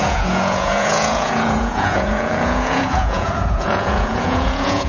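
Motorcycle engine accelerating hard through the gears, its pitch rising and dropping back at each upshift, about two seconds in and again about three seconds in.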